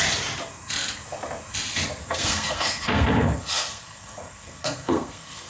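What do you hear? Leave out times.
Silicone spatula stirring liquid sugar syrup in a stainless steel pot with light scraping.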